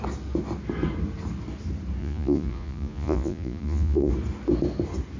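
Pencil writing on graph paper: faint, irregular scratching of the lead in short strokes as a word is written.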